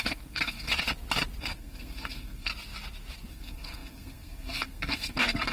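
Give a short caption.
Tarot cards being handled.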